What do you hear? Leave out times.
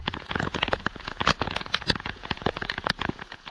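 Heavy rain falling on the sea surface, a dense, irregular patter of many sharp close drop strikes.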